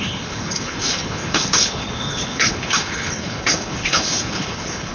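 Metal spoon clinking and scraping on a steel plate while eating rice, in irregular short clinks. A faint steady high-pitched whine runs underneath.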